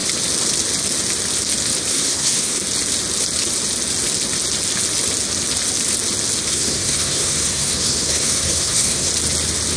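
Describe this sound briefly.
Heavy rain pouring down steadily, a dense, even hiss of drops striking leaves and surfaces.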